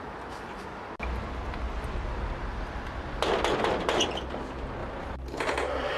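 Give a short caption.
A shop's metal roller shutter.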